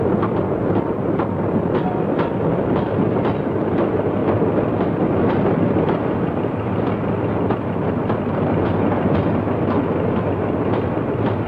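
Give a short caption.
Train running on the rails.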